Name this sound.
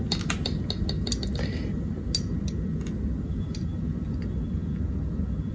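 lab glassware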